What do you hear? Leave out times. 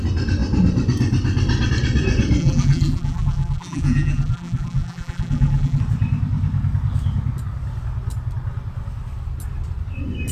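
A steady low rumble throughout.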